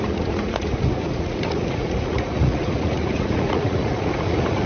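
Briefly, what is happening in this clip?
Steady, low outdoor background noise with a few faint ticks.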